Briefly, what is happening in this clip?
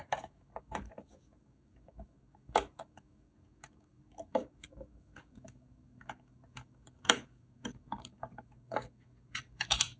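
Plastic Lego bricks being pressed together and handled: irregular clicks, snaps and small plastic clatters.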